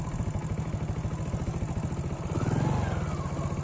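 A vehicle engine running steadily, swelling briefly and easing off again a little past the middle.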